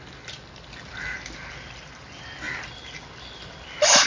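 A hen's egg cracked open by hand, then the raw egg dropping into hot oil in a clay kadai of chicken and vegetables, with a short loud sizzle near the end.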